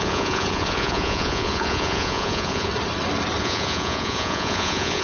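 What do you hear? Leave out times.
Pipe straightening machine running steadily, its motor humming as the rollers feed a hollow metal pipe through, with a few light clicks.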